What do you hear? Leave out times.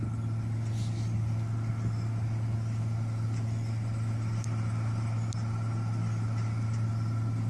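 John Deere 630 combine harvester's Perkins diesel engine running steadily under harvesting load, a constant low hum.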